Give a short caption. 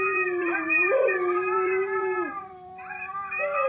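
Dogs howling together in long, wavering howls that overlap: a husky howling duet playing from a laptop, with a dog in the room howling along.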